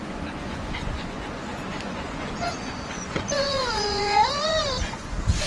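Siberian husky whining in one long, wavering moan about three seconds in, its pitch dipping and then rising, followed by a short rising whine near the end. The owners read it as impatience at the long grooming.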